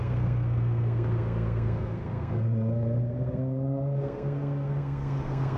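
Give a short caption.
Car engine, most likely the silver BMW M3 convertible's, running in low gear through city traffic.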